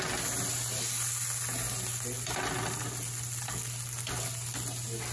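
A squashed tomato frying in a pan with a steady sizzle, while a plastic spatula swishes it around, making a few light knocks against the pan.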